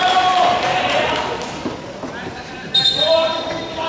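Voices calling out in a long held call that fades over the first second, with a few sharp claps or knocks, then a shorter call about three seconds in.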